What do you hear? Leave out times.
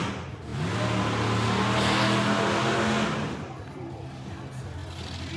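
Monster truck engine revving hard.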